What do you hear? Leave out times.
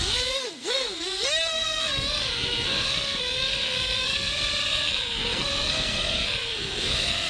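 FPV racing quadcopter's electric motors whining, the pitch swooping up and down with the throttle.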